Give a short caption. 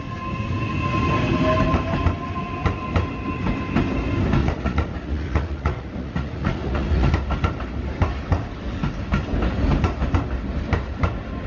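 Keihan 3000 series electric train passing through, its wheels clattering over rail joints and points in a long, dense run of clicks.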